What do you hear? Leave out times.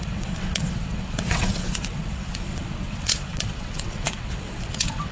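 Split-wood campfire crackling in a metal fire pit.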